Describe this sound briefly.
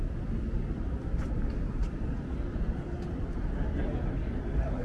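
Outdoor urban ambience on a pedestrian plaza: a steady low rumble with faint voices of passers-by and a few faint clicks.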